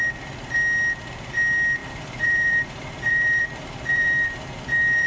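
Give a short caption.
Vehicle backup alarm beeping.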